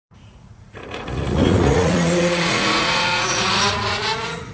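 A car engine revving hard with tyres squealing. It builds up about a second in and eases off near the end.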